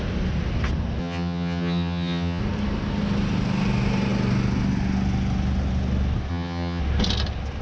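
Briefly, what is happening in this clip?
City street traffic.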